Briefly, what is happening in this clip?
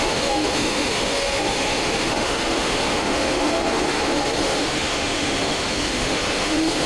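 A machine running steadily: a loud, even, hissing whir that does not change.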